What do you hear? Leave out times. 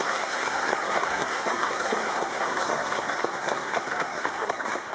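Audience applauding, many hands clapping at once.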